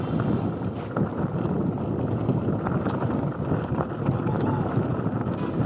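A mountain bike rolling fast over a dirt trail: a steady rumble and rattle of tyres and frame, with wind buffeting the microphone and scattered short clicks and knocks.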